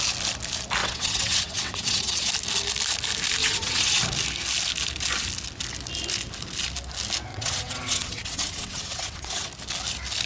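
Thin polythene sheet crinkling and rustling under gloved hands as it is smoothed and tucked beneath a rubber ring to seal the top of a plastic bucket airtight. A continuous run of small crackles, busiest in the first half.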